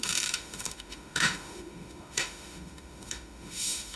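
Stampin' Up SNAIL tape runner rolling adhesive onto the back of a small cardstock piece: a short rasping run a quarter second in, then three sharp clicks spread over the next few seconds and a soft rustle near the end.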